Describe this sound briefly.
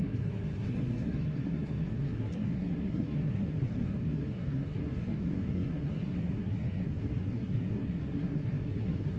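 Airbus A350-900 cabin noise during the climb: the steady rumble of its Rolls-Royce Trent XWB engines and airflow.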